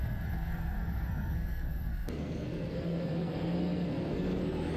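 Racing semi-trucks' diesel engines running at speed around the track. The sound changes abruptly about two and a half seconds in.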